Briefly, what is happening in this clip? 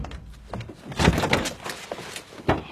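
A series of dull thumps and knocks, four or so spread out.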